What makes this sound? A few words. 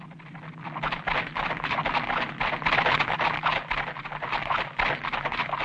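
hoofbeats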